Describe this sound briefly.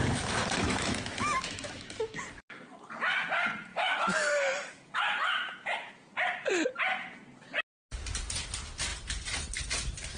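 A dog barking and whining in short bursts.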